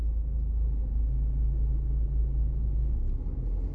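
Heavy diesel construction machinery running steadily: a low, even engine rumble.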